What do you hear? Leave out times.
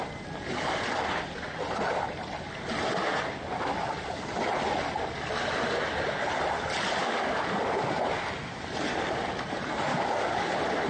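Small waves washing in irregular swells on the shore, with some wind on the microphone.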